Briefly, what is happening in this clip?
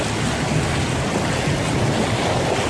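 Muddy river water rushing and splashing against the side of a 4x4 as it wades through a deep crossing.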